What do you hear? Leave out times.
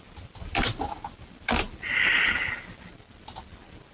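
A computer mouse clicking a few times, single separate clicks against near silence, with two faint short hisses between them.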